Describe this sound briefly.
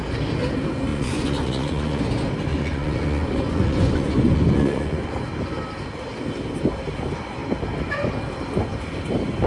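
Freight wagons of a TasRail train rolling past: a steady rumble of steel wheels on the rails, swelling louder a few times as wagons go by.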